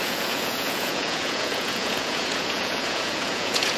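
Steady rushing-water hiss, even and unbroken, with no change in level.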